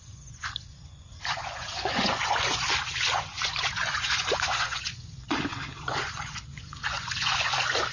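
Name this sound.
water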